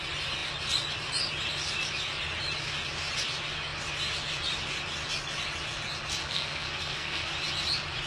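A flock of budgerigars chattering and chirping continuously, many birds at once, with a steady low hum underneath.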